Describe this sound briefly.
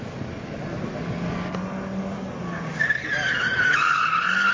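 Nissan 200SX S14 drifting: the engine holds steady revs while the rear tyres squeal.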